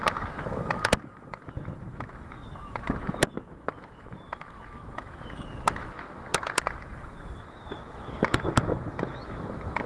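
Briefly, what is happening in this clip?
Fireworks going off: many sharp bangs and crackles at irregular intervals, over steady background noise.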